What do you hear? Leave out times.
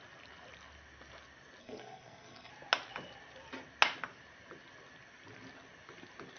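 Wooden spoon stirring trida pasta squares in a pot of butter and broth, with about six sharp knocks of the spoon against the pot.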